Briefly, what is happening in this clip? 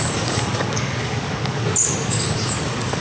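A young monkey squeaking.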